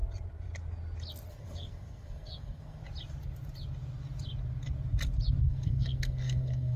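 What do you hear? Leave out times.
Scattered light metallic clicks and scrapes of steel binding wire being twisted with pliers around a wooden tool handle.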